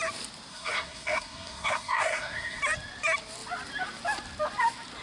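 Dog barking in a fast run of short, high yips, about two or three a second.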